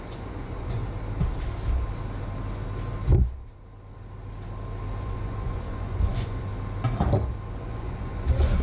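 Knocks and thumps of kitchen handling over a steady low hum, with one sharp knock about three and a half seconds in and a cluster of knocks near the end.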